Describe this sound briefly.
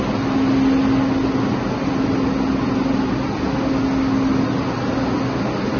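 Steady drone of running industrial machinery on a PET bottle washing line: motors and conveyors.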